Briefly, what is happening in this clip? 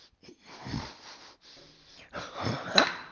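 A man groaning and breathing heavily in distress.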